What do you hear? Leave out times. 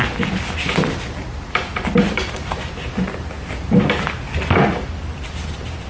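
Gloved hands handling an aluminium dirt-bike silencer and its packing: scattered rubbing, rustling and soft handling noises.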